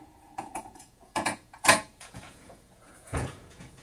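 Scattered light clicks and knocks, about five, of a screwdriver and hands working on the metal frame of a Videojet DataFlex Plus 6420 thermal transfer printer as a part is taken off.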